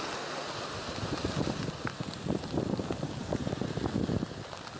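Rain falling in a steady hiss, with wind buffeting the microphone in irregular low thumps.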